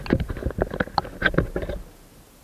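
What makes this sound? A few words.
handling noise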